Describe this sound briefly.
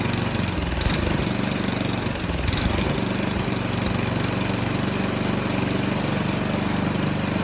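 A 10 HP Tecumseh single-cylinder engine on a snowblower runs while its carburetor is adjusted with a screwdriver.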